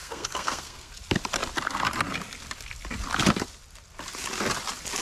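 Irregular crunching and rustling of footsteps and handling in dry ground cover at close range, loudest about three and a half seconds in.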